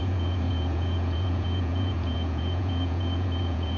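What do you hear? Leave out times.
Self-propelled modular transporter under the yacht, its power pack running with a steady low hum, while a high-pitched warning beeper pulses rapidly and without a break.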